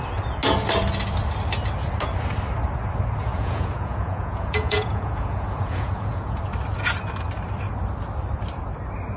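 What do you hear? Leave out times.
Scattered sharp knocks and clicks at irregular intervals.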